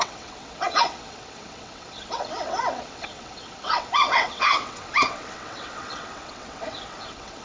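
Italian greyhound yipping and giving short barks, played back through a laptop's speakers: a pair of yips about a second in, a wavering whine near the middle, then a quick run of four or five yips.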